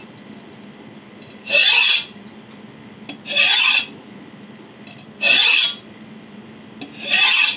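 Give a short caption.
Kitchen knife blade drawn along a ceramic honing rod.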